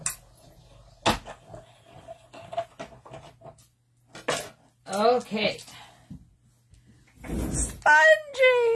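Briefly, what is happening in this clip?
Scattered clicks and knocks of metal dies and cutting plates being handled and run through a manual die-cutting machine.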